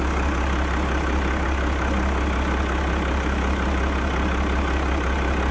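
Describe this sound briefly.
Cummins C8.3 inline-six diesel engine running steadily, at an even pitch and level throughout.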